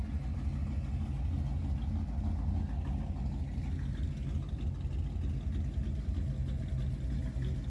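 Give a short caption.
A car engine idling close by, a steady low hum with an even pitch.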